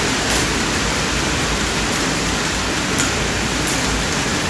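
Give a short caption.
Steady rain falling on open ground and pavement, an even hiss with a sharp tick now and then. A low rumble comes and goes underneath.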